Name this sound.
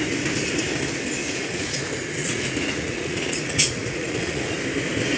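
freight train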